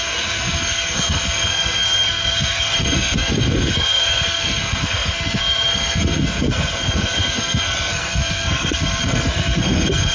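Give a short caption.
Canadian Pacific 89, a 2-6-0 steam locomotive, standing at rest under steam: a steady hiss with a thin high whine.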